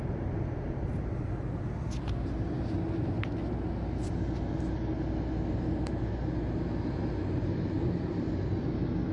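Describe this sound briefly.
Steady low rumble of a car on the move at highway speed, heard from inside the cabin: tyre and engine noise.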